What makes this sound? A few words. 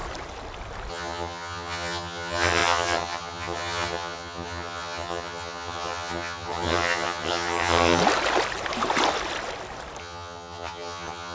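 water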